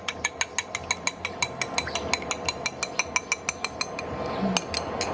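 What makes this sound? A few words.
spoon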